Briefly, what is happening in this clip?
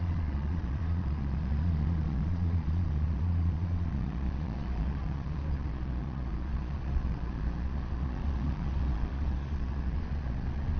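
City street traffic: cars driving past, a steady rumble of engines and tyres on the road.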